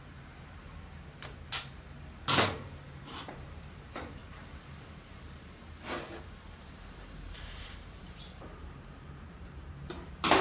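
Sharp metal clinks and knocks of an old circular saw's parts being handled and a screwdriver being set down on the floor during disassembly. Several separate knocks, the loudest about two and a half seconds in, and a quick cluster of them near the end.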